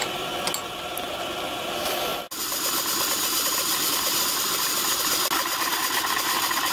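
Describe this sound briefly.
A workshop machine running steadily, with a few sharp clicks.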